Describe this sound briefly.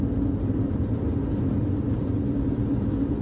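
Cabin noise of an Airbus A321 rolling out on the runway after touchdown.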